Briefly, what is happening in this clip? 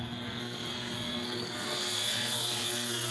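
Twin-engine turboprop airplane, a de Havilland Twin Otter, at full takeoff power, climbing out low past the listener: propeller drone and high turbine whine grow steadily louder.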